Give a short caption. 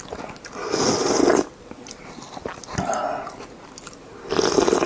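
Close-miked chewing of a mouthful of cold sliced pork trotters.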